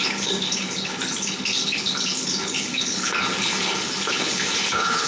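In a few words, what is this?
frying oil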